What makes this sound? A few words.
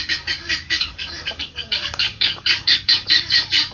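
chicken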